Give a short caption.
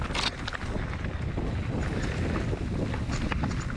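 Enduro mountain bike descending a stony trail at speed: tyres rolling and skipping over rocks, with a constant patter of small knocks and rattles from the bike, under heavy wind rumble on the microphone.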